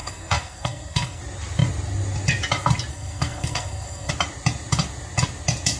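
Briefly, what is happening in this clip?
Popcorn kernels popping in oil in a covered pan, irregular sharp pops hitting the glass lid, sometimes several in quick succession and sometimes with short gaps between.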